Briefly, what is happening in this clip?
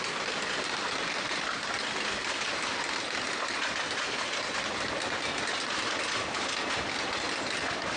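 Freight train cars rolling steadily past: the wheels of container cars, boxcars and covered hoppers clicking rapidly and continuously over the rail joints.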